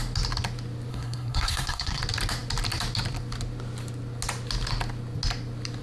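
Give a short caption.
Fast typing on a backlit computer keyboard.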